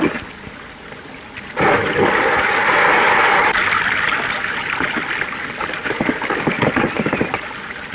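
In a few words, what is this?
horse hooves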